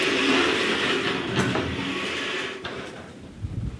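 A steady scraping, sliding noise with a few light knocks, like something being slid or dragged across a surface while studio equipment is set up. It stops about three seconds in.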